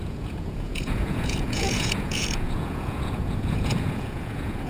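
Water sloshing and splashing against a kayak's plastic hull, with a few short splashes about one to two and a half seconds in, over a faint low rumble.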